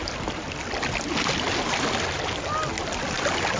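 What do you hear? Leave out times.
Small waves lapping against shoreline rocks: a steady wash of water with many small splashes and ticks.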